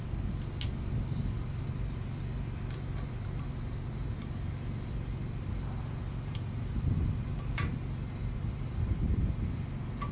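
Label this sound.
wheel hub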